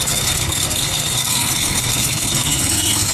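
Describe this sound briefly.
Hand-cranked cast-iron blower whirring steadily, forcing air through a pipe into a charcoal brazier to fan the fire.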